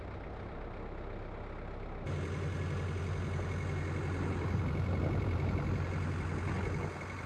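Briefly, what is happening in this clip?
Sonalika tractor's diesel engine running steadily as the tractor drives along, with a thin steady whine above the engine note.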